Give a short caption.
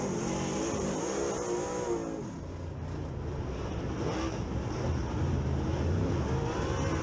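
Dirt Super Late Model race car's V8 engine heard from inside the cockpit, running hard at racing speed, its pitch rising and falling as the driver gets on and off the throttle through the turns.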